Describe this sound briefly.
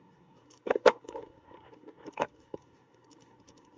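Hands wrapping paracord around a hatchet handle and handling tools on a wooden table: irregular clicks, taps and knocks with light rustling.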